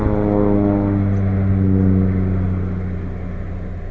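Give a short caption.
Single-engine crop-dusting airplane flying low past with its propeller drone.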